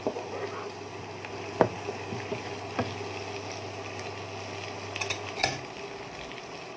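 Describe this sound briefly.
Sliced onions and ginger-garlic paste sizzling in hot oil while being stirred with a wooden spatula, with a few sharp clicks of the spatula against the pan.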